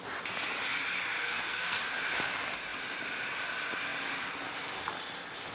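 A steady hiss that opens with a sharp click and cuts off suddenly near the end.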